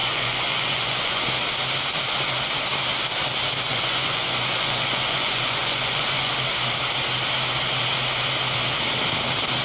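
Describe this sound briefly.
Small handheld blowtorch hissing steadily as its flame melts blue cheese, the cheese sizzling with a few soft pops.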